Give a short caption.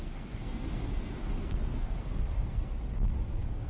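Metro-North Railroad commuter train pulling out along the platform, its low rumble growing louder as it picks up speed.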